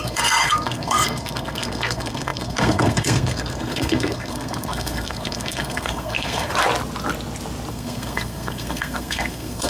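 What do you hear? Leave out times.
Hot oil with fried coriander leaves and Kashmiri chilli powder sizzling softly.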